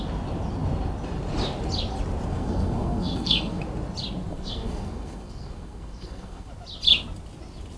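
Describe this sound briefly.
House sparrows chirping: faint, short single chirps repeated at irregular intervals, a few of them louder, over a faint low rumble.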